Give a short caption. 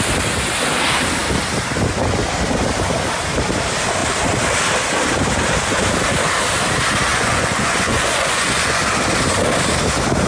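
Self-service car wash foam lance spraying thick foam under pressure onto a car body.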